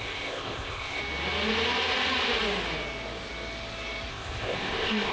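A motor swelling louder and fading twice, its pitch rising and then falling each time.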